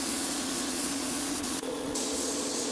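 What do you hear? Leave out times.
Compressed-air gravity-feed spray gun hissing steadily as it sprays the wood.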